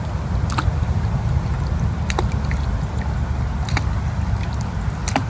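Lakeside ambience on a phone microphone: a low steady rumble with about five sharp little clicks or plops scattered through it.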